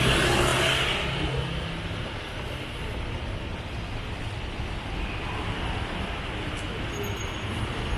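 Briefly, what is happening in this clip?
City street traffic: a steady engine rumble.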